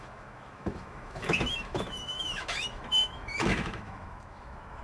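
A wooden house door clicking open, its hinges squeaking in wavering, gliding tones for a couple of seconds, then shutting with a loud bang.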